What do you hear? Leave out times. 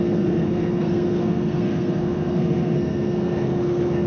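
Isuzu Citibus interior while driving: steady engine and road noise with a constant droning hum.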